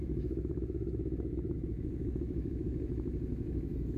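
Motorcycle engine running steadily at low revs, without revving, heard close up from a camera mounted on the bike as it creeps forward.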